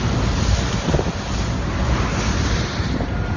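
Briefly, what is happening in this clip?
Wind buffeting the microphone over the steady low drone of a car ferry's engines and the rush of water along its hull.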